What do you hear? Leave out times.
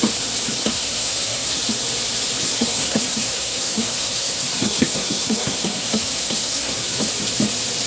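A bottle of barbecue sauce being shaken and worked upside down to get the sauce out.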